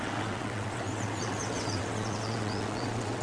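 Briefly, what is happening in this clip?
Outdoor ambience of a steady rush of flowing river water.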